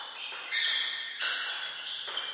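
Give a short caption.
Table tennis rally.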